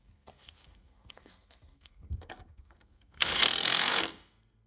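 A power driver spinning a 10 mm socket to run a grille mounting bolt down, in two short bursts: about a second long starting about three and a half seconds in, and again near the end. Light clicks of tool and parts handling come before.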